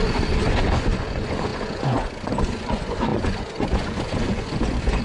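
Forbidden Dreadnought full-suspension mountain bike descending a rocky dirt trail: tyres rumbling over dirt and rock, with frequent short knocks and rattles from the bike.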